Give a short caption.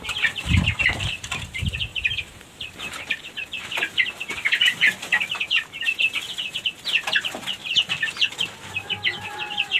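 A group of young chicks peeping constantly in quick, high chirps.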